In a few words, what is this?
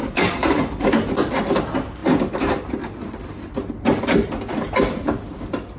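sheet metal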